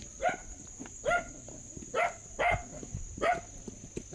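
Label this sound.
dog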